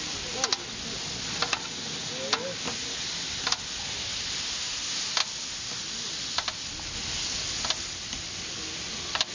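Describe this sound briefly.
Hotteok sweet pancakes sizzling as they fry in margarine, a steady hiss.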